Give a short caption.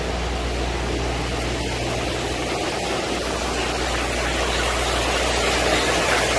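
Splashing water from a tiered fountain falling into its pool: a steady rush that grows gradually louder, over a low steady hum.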